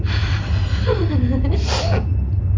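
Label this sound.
breathing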